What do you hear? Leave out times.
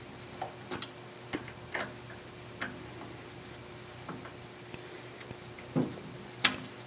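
Scattered light metallic clicks and clinks as a hex key and hands work at a snowblower engine's drive pulleys and V-belt, taking the belts off. A faint steady hum runs beneath.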